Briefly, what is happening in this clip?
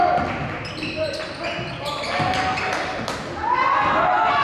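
Live basketball game sound in a large gym: a basketball bouncing on the hardwood court, with indistinct voices from players and crowd carrying through the hall.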